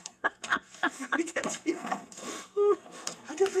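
Mainly people's voices: short exclamations and chatter without clear words.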